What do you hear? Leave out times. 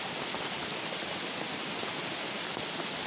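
Steady rain falling on trees and foliage, an even continuous patter with no single drops standing out.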